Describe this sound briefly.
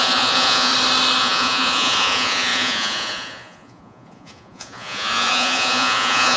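Wagner heat gun (power stripper) running with a steady fan whir and motor hum.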